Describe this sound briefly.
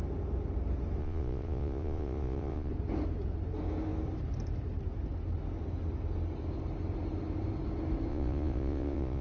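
Semi truck's diesel engine and road rumble heard from inside the cab while driving, a steady low rumble with the engine note rising and falling.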